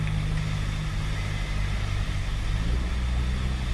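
Boat motor running slowly and steadily with a low hum, its pitch shifting slightly about three seconds in.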